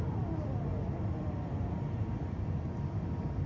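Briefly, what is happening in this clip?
Steady airliner cabin noise during descent: a constant rumble of engines and rushing air.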